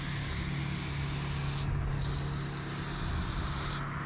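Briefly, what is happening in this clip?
Road traffic.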